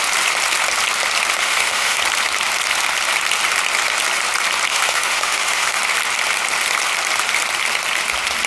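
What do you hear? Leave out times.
Audience applauding steadily, a dense patter of many hands clapping.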